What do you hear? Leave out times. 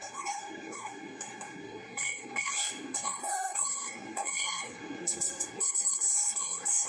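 Squeaky rubber toy ball squeaking over and over in quick runs of short, high squeaks as a Rottweiler puppy chews it.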